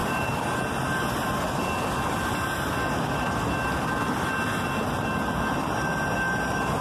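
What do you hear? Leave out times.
Level-crossing warning bells ringing steadily with the gates down, over the continuous rushing rumble of a Metro Expo Line light-rail train passing.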